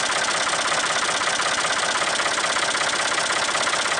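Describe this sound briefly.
1966 Ford 4000 tractor's three-cylinder diesel engine idling cold, with a steady diesel clatter heard close up at the intake hose.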